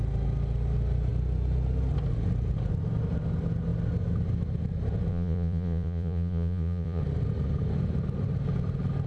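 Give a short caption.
Cruiser motorcycle engine running at low road speed, heard close from the bike itself, with the engines of other motorcycles riding alongside in a slow column. A steady low rumble with small swells and dips as the throttle opens and closes.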